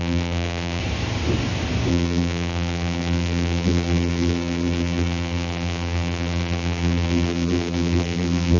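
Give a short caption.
Jet airliner's engines giving a steady, low rumbling roar as it rolls along the runway.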